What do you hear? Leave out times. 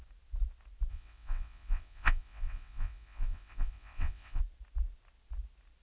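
Footsteps jolting a handheld action camera while walking over gravel.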